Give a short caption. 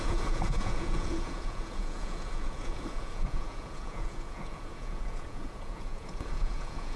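River water rushing and splashing around an inflatable kayak running rapids at high water, with scattered low knocks and wind buffeting the camera microphone.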